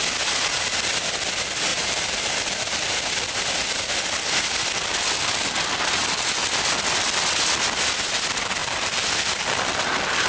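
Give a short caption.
Loud, steady rushing of wind over a wing-mounted camera, mixed with the crackling drone of a small Avid homebuilt aircraft's engine and propeller in cruise flight.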